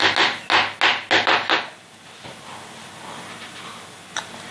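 A quick, uneven run of about eight sharp taps or knocks in the first two seconds, then quiet apart from two faint clicks near the end.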